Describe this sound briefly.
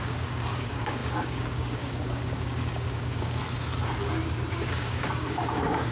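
Quail pieces sizzling in a pot of fried onion-and-spice masala for quail bhuna, stirred with a wooden spatula that knocks and scrapes against the pot a few times. A steady low hum runs underneath.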